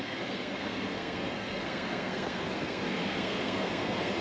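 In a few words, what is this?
train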